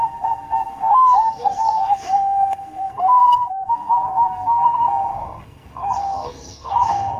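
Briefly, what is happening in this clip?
Bangkok-type zebra dove (perkutut) cooing almost without pause.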